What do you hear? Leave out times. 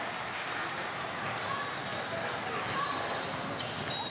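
Basketball game noise in a large, echoing hall: basketballs bouncing on the hardwood court and a babble of players' and spectators' voices, with brief high squeaks coming and going.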